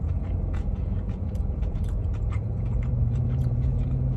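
Close-up chewing of a crispy fried chicken nugget: scattered small crunching clicks over the steady low rumble of a car interior. A steady low hum comes in about halfway.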